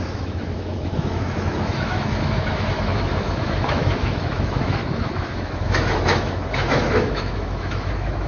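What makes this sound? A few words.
engine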